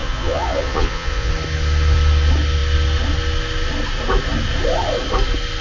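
Bambu Lab P1P 3D printer printing its K-value calibration lines: the stepper motors whine, rising and falling in pitch as the toolhead speeds up and slows down along a line, over a steady low hum.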